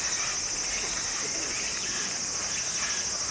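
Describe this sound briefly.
Steady high-pitched chorus of insects, a dense continuous buzz with faint short chirps scattered through it.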